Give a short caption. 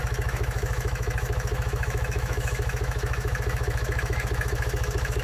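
Compact farm tractor's diesel engine running steadily at low speed, with a quick, even firing pulse.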